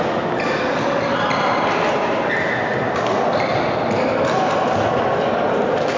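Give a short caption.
Badminton rackets hitting a shuttlecock in rallies: a string of sharp pops at irregular intervals. Players' voices and chatter echo around the large sports hall.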